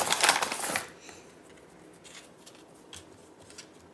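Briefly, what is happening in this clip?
Hands rubbing and pinching floured dough on a wooden cutting board.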